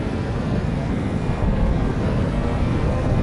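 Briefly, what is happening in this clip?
Rough sea surf crashing against a concrete sea wall: a loud, steady wash of breaking waves and spray, with wind rumbling on the microphone.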